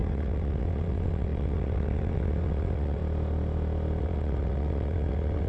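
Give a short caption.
Honda C90's small single-cylinder four-stroke engine running at a steady cruise, with a few short loud clatters along the way.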